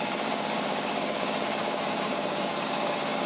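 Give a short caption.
Single-cylinder dompeng diesel engine running steadily and loudly, driving a homemade bench circular saw that rips a large timber beam.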